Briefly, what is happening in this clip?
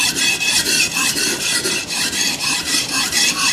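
Kitchen knife blade stroked back and forth over a wet whetstone in steady repeated strokes, a continuous gritty rasping, as the dull edge is sharpened.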